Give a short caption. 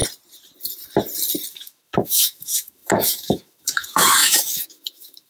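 Silicone spatula turning and pressing thick coxinha dough in a ceramic-coated frying pan, giving irregular soft knocks and scrapes against the pan.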